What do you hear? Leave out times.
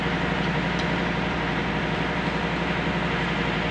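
Steady drone of a diesel engine idling, unchanging in pitch.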